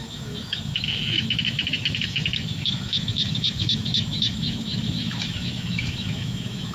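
Frogs calling in a flooded rice paddy, faint: about a second in a fast train of high clicking pulses, then a run of louder, slower clicks at about five a second.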